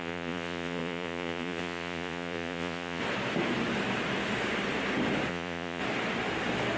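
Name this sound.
fan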